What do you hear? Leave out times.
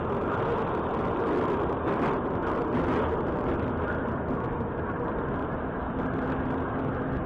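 Moscow Metro 81-717.5A train running at speed through a tunnel: a loud, steady rumble of wheels on rail and traction motors.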